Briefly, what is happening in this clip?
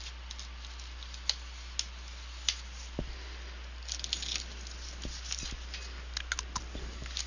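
Cardboard shipping box being handled and turned over: irregular scrapes, taps and rustles of cardboard and packing tape, with a few sharper knocks.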